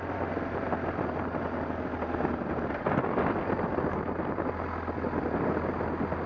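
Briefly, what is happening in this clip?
An engine running steadily, with a constant low hum under a rushing noise.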